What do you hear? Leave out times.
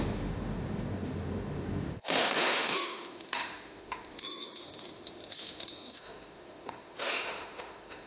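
Steel tools and motor parts clinking against each other: a run of sharp metallic clinks with a high ringing after them, while a bearing puller and steel pipe are worked on an induction motor's rotor shaft.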